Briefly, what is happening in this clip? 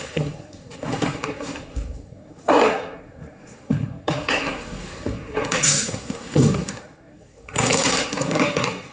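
Handling noise on a desk: irregular knocks as objects are set down.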